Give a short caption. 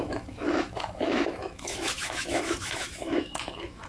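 Close-miked crunching and chewing of a mouthful of heavily toasted garlic bread.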